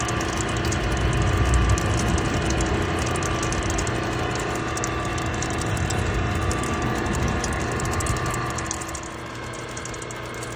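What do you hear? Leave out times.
Six-inch gutter machine running, its drive gear motor turning the roller chains and sprockets as gear oil is poured onto the chains: a steady whine with a fast chain rattle.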